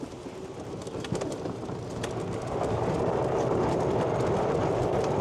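Electric golf cart driving closer over gravel, its tyres crunching and growing steadily louder as it nears.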